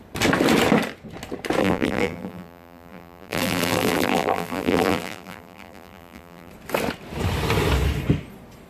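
Close rustling and knocking noises right at a phone's microphone, in four bursts of about one to two seconds with short quiet gaps, and a single click near the end.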